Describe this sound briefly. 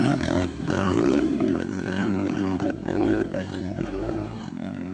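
Dirt bike engines revving hard on a steep hill climb, the pitch rising and falling again and again as throttle is worked on and off.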